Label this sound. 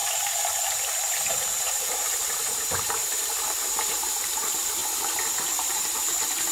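faucet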